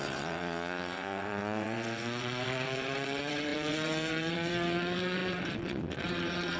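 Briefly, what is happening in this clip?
Ford Escort RS 2000 rally car's four-cylinder engine revving hard, its pitch climbing through each gear and falling back at the shifts.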